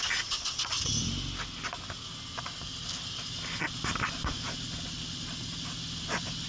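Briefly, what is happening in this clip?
A car engine idling steadily.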